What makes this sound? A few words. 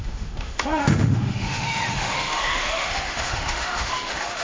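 softball bat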